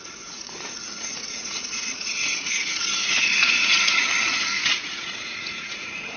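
A small mechanism whirring and rattling. It swells to its loudest about three and a half to four and a half seconds in, then drops suddenly about five seconds in.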